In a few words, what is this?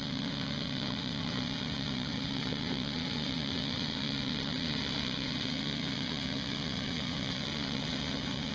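churning water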